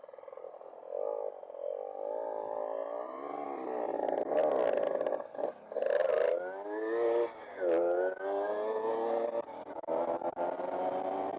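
Motorcycle engines accelerating and shifting up through the gears, the pitch climbing and dropping several times, most strongly between about three and a half and eight and a half seconds in.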